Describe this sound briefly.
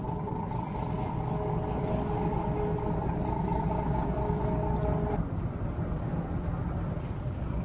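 Boat engine running steadily, with wind and water noise.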